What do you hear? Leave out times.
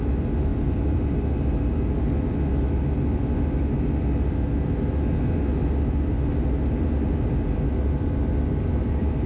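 Steady in-flight cabin drone of an Airbus A320-214 heard from a window seat: a low rumble of its CFM56-5B engines and the airflow past the fuselage, with faint steady whining tones above it.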